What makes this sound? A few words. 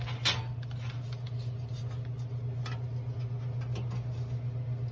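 vending machine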